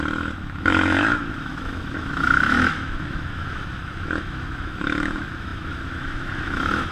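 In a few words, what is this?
quad bike engine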